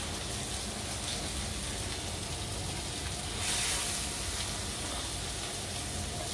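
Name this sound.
frying food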